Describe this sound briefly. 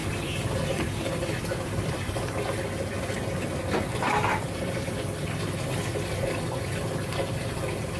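Coconut-husk chunks and charcoal handled and pressed into a terracotta pot: faint rustling with a few light clicks scattered through, over a steady low background hum.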